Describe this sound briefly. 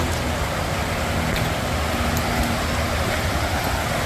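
Footsteps of a hiker walking down a rocky, gravelly trail.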